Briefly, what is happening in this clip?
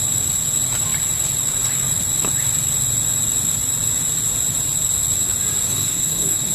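Steady high-pitched drone of insects, unbroken throughout, over a low steady rumble, with a few faint ticks.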